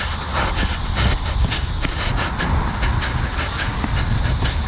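Wind rumbling and hissing across a player-worn camera's microphone while the wearer runs, with a quick, uneven string of short thuds from footfalls.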